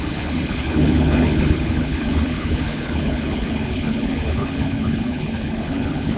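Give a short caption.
Riding rice transplanter's engine running steadily as the machine drives through the flooded paddy planting seedlings.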